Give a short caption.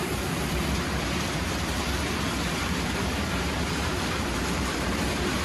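Steady rushing of water spray and foam pouring over a car, with the spinning cloth wraparound brushes of a MacNeil tunnel car wash swishing and slapping against the bodywork.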